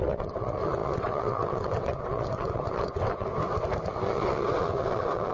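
A waterfall pouring into its churning plunge pool at close range: a loud, dense, steady rush of falling and frothing water with many small splashes through it.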